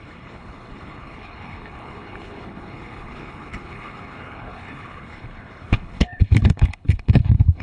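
Balloon payload and camera line hitting the asphalt road surface on landing: about five and a half seconds in, a quick run of loud, sharp knocks and clatters over about two seconds as it strikes and tumbles. Before that, only a faint steady rushing noise while it descends under its parachute.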